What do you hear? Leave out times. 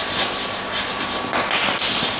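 Chalk scratching faintly on a blackboard as a word is written by hand.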